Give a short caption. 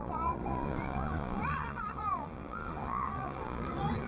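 Choppy lazy-river water sloshing and splashing right at the microphone, which sits at the water's surface, with children's voices calling throughout.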